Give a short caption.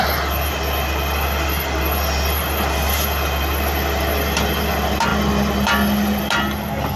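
Doosan wheeled excavator's diesel engine running steadily under load while it digs.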